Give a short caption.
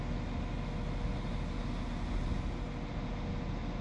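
Northern Class 195 diesel multiple unit standing with its underfloor diesel engines idling: a steady low hum with a constant whine over it.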